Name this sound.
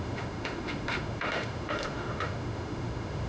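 paintbrush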